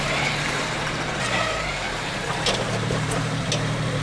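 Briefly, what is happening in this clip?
Off-road 4x4 engines revving up and down over and over while crawling a rock trail, with indistinct voices of spotters in between.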